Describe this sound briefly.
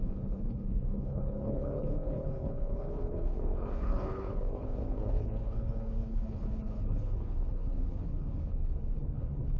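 Car engine running hard on a race track, heard from inside the cabin, its revs climbing steeply and falling away again several times as it powers between corners.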